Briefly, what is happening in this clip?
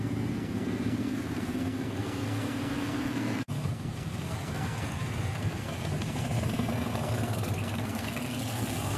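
Cruiser motorcycles riding past one after another, their engines running at low revs with the pitch rising and falling as the throttle opens and closes.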